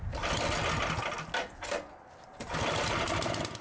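Red snowblower being pull-started by its recoil starter: two pulls, each a rapid whirring rattle about a second long, with two sharp clicks between them.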